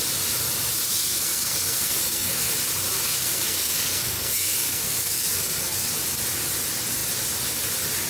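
Steak frying in a hot pan on the stove: a steady sizzling hiss with a low hum underneath, swelling briefly a few times.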